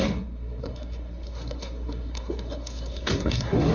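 Coarse 80-grit sandpaper being folded over and clamped onto an air file's sanding deck. There is a sharp snap of paper at the very start, a quiet stretch, then a quick cluster of rustles and clicks near the end as the paper is pressed and clamped down.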